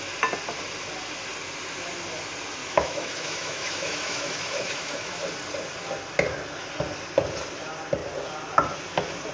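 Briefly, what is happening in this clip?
Onion, spice and blended-tomato masala sizzling steadily in hot oil in a steel wok. A wooden spatula stirs it, knocking and scraping against the pan.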